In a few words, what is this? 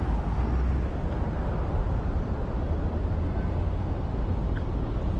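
traffic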